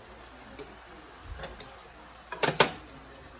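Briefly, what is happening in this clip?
Metal utensil clicking and scraping against a nonstick sauté pan as chicken thighs and onions are turned.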